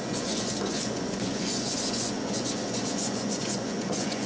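Marker pen writing on a plastic storage bag: a run of short, irregular scratchy strokes as the label is written, with a light knock about a second in.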